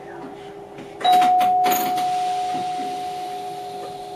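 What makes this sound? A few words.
train cab bell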